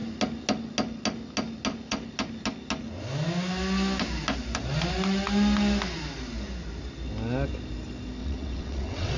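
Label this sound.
hammer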